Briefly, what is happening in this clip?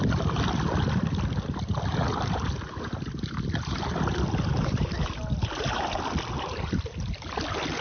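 Shallow sea water sloshing and splashing in uneven swishes as someone moves through it.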